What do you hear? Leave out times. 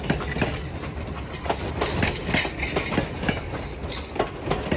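A train passing.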